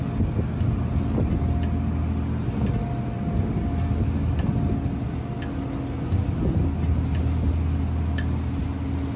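Charter fishing boat's engine running steadily under way, a low even hum, over a constant rush of water from the bow spray and wake.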